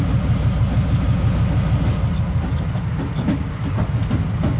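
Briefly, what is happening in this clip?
Diesel switcher locomotive running steadily as it pulls a passenger car across a steel girder bridge, its wheels clicking over the rail joints as it draws near.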